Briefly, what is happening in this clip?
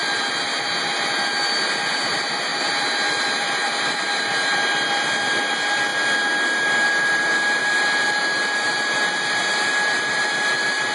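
Airbus A300's wing-mounted turbofan engine running on the ground, heard close to the intake: a steady rush of air with a whine whose pitch climbs slowly.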